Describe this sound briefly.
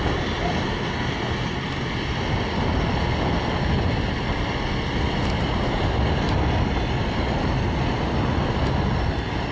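Diesel engines of heavy construction machinery (a telehandler and mobile cranes) running steadily, with wind buffeting the microphone.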